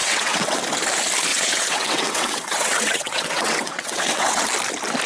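Water sloshing and splashing up through the gaps between wooden dock boards, in surges that swell and fade every second or two, as high water after heavy rain pushes against the dock.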